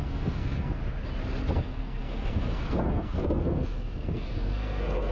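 City bus engine running close by, a steady low rumble.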